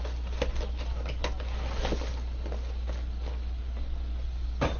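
Steady low hum under scattered light clicks and knocks, with a louder cluster of clicks near the end.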